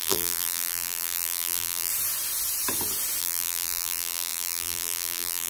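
Carrots, tomatoes and green chilies sizzling steadily as they fry in an aluminium pan, while a wooden spatula stirs them and knocks against the pan a few times, twice singly and then in a quick run near the end.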